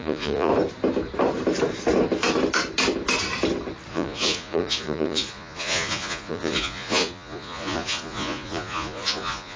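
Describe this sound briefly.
A metal spoon clinking and scraping against a metal plate of rice and curry while eating, in repeated, irregular clinks.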